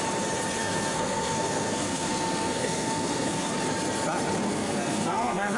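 MG70-8 dough divider rounder machine running, a loud steady mechanical noise with a constant high whine as its rollers turn out dough balls.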